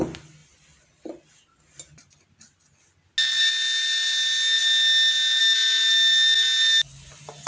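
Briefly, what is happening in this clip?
Bench drill press boring into a wooden block with a wide flat-bottomed bit.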